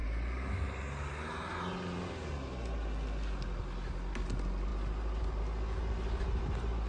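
Jeep Renegade's engine running steadily under load as the SUV climbs a sandy bank, dropping away just before the end.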